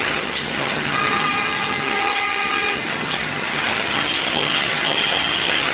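Hail falling hard on the road and on parked cars: a loud, dense hiss of impacts. A vehicle horn sounds for about two seconds starting a second in, and a fainter horn tone follows later.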